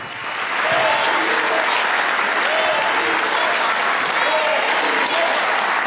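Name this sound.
applause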